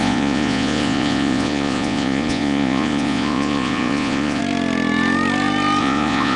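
Small step-through motorcycle engine revving up, then held at high revs while the bike spins donuts in loose dirt. Its pitch dips slightly now and then.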